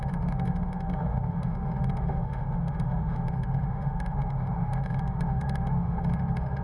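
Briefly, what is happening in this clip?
A 1950 Dodge pickup truck running flat out on a race track.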